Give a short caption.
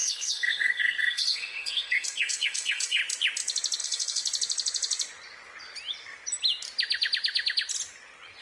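Common nightingale singing: a string of varied phrases, many of them fast trills of repeated notes, broken by short pauses.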